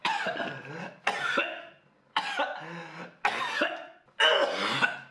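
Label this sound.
cough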